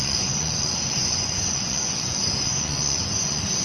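Crickets chirring steadily in a continuous high-pitched drone, over a low steady rumble.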